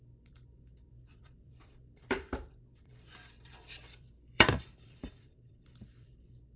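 A wooden cutout and other things being handled on a tabletop: a quick double knock, some rustling, then a louder knock about four and a half seconds in and a lighter one just after. A faint low hum runs underneath.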